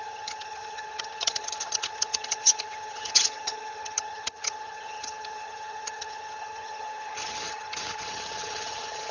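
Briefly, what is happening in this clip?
Charred wooden board being rubbed by gloved hands: dry scrubbing strokes across the wood in uneven bouts, with scattered knocks and taps. A steady hum runs underneath.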